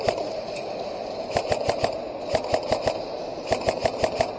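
Airsoft guns firing short bursts of rapid shots, a burst about every second, with a steady background hiss under them.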